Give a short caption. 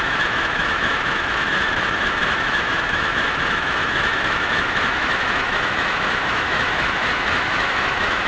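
Steady loud hiss with a whining band of noise, picked up by a tiny onboard camera on an N-scale model train.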